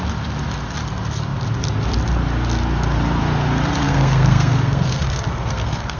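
A sheet of paper crinkling and crackling as hands lift a durian pod out of the split husk, over a steady low hum.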